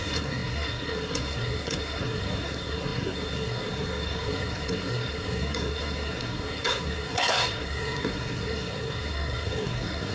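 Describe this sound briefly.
A pan of soy-milk miso ramen simmering on the stove, a steady low bubbling, while a ladle stirs miso into the broth with light scrapes and taps against the pan.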